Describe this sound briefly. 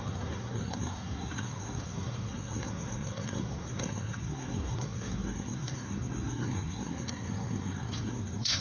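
Crickets chirping in a steady, high-pitched trill.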